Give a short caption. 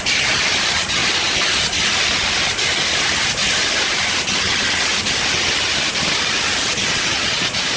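Steady hiss with faint regular ticks.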